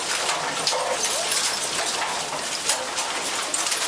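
Mixed household waste tumbling inside a rotating trommel screening drum: a dense, continuous clatter of knocks and rattles as the refuse falls and rolls.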